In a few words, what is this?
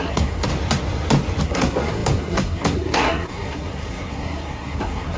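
dough scraper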